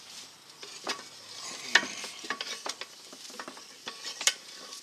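Steel disc blades and cast spacer spools of a disk harrow gang clinking and scraping as they are handled and taken off the gang, with scattered sharp metal knocks, a few ringing briefly.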